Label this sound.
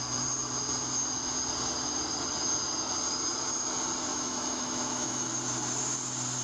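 truck engine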